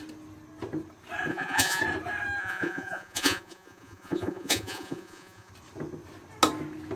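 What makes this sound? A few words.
wok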